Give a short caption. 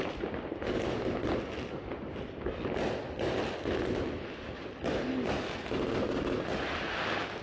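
Fireworks bursting overhead: a dense, continuous run of bangs and crackles, many close together.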